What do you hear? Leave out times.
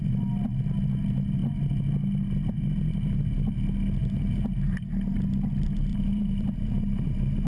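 Harley-Davidson V-twin motorcycle engine running steadily close to the microphone.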